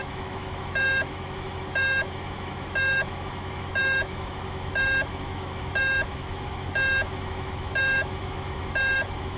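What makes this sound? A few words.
drone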